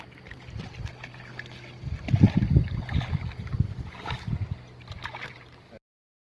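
Footsteps and rustling through grass on a muddy bank, with handling noise from the phone: irregular low thumps and scuffs, heaviest a couple of seconds in. The sound cuts off about six seconds in.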